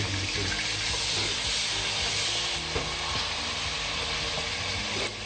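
Onions frying in hot oil in a stainless steel pot, a steady sizzle, as chopped garlic is scraped in from a plate and stirred with a wooden spatula.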